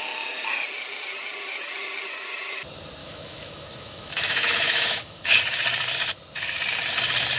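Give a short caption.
Wood lathe running while a hollowing tool cuts inside a spinning Kaizuka juniper log, a steady scraping cut over the motor's hum.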